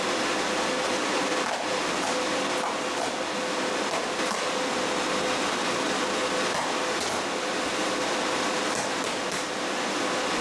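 Irregular sharp knocks and clicks, about a dozen, clustered between roughly one and a half and nine and a half seconds in, over a steady fan hum with a constant tone.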